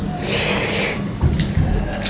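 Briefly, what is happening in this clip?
Rice and fried jute leaves squished and kneaded by hand on a steel plate, with wet smacking and chewing. Over it, a bird calling in short runs.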